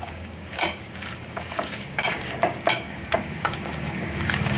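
A hand mixing and rubbing thick masala paste into fish pieces in a ceramic bowl: soft wet squelching broken by a string of short, light clicks and knocks against the bowl, spaced irregularly.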